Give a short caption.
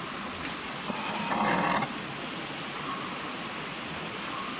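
Forest ambience with a steady high-pitched insect drone that swells and fades.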